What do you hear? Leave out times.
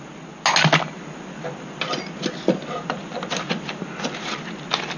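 Steel open-end wrench set down among other wrenches in a tool roll.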